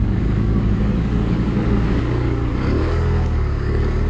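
Can-Am Renegade XMR 1000R ATV's V-twin engine running through an SLG Sniper slip-on exhaust, close by and steady, with the revs climbing a little just past halfway.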